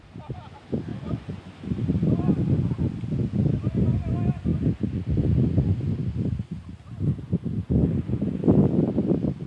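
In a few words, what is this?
wind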